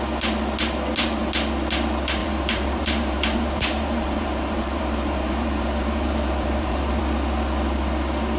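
Picosecond laser handpiece firing pulses on facial skin, with a sharp click at each pulse, about three a second; the last click is the loudest. The pulses stop a little under halfway through, leaving the steady hum of the laser unit's cooling fans.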